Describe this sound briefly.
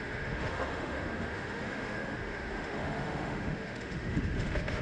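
Wind buffeting the microphone and tyre noise of a bicycle rolling along a paved road.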